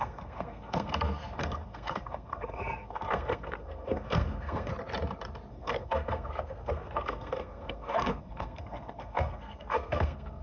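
Small irregular plastic clicks and taps of an HO-scale boxcar being set on the track and handled against the locomotive's coupler: wheels seating on the rails and the couplers knocking together, with a few louder clicks among them.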